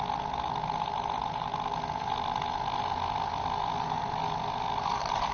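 Steady electric hum from the hexapod robot's hobby servos as it stands stalled, with a few faint clicks near the end.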